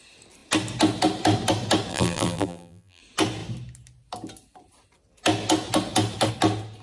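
Wooden mallet striking a 19 mm bevel-edge chisel, chopping the waste out of a cross halving joint: a quick run of about ten sharp knocks, a few single knocks, then another run of about seven.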